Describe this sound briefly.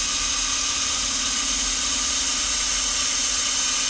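A few light knocks and clicks of handling.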